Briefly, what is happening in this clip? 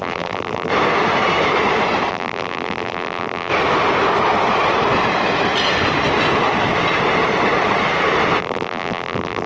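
WAP-4 electric locomotive's horn sounding loud, one steady note in three long blasts.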